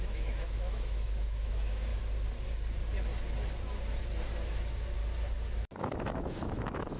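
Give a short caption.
Loud, steady low rumble inside a top-deck bus running along the concrete track of a guided busway.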